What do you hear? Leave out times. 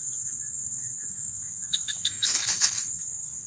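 Steady high-pitched chirring of insects, crickets or cicadas.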